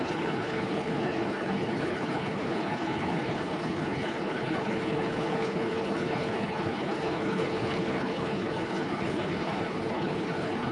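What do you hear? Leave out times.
Steady in-flight cabin noise of a Boeing 737-800 heard from a window seat: the rush of air past the fuselage blended with the hum of its CFM56-7B turbofan engines.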